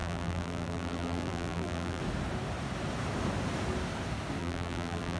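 Ocean surf breaking on a rock breakwater and sandy beach: a steady, unbroken rush of white water with no distinct wave crashes standing out.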